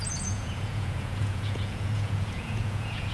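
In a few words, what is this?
bird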